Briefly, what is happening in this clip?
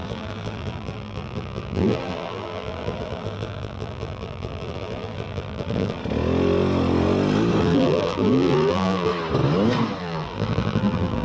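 Dirt bike engine revving in repeated bursts under load as it climbs a steep, rutted dirt slope, its pitch rising and falling with the throttle.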